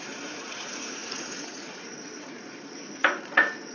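Tamarind water poured into a hot clay pot of fried garlic and masala, sizzling and hissing, the hiss fading after the first couple of seconds. Near the end a steel spoon knocks twice against the pot.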